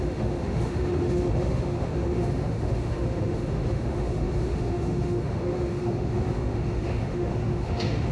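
Metro station concourse ambience: a steady low mechanical rumble with a constant hum running through it, from the station's machinery and ventilation. A brief faint higher sound comes near the end.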